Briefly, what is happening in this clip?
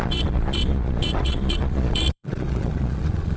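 Vehicle engine running steadily while driving off-road, with wind buffeting the microphone.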